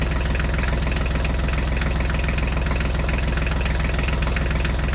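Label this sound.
tractor engine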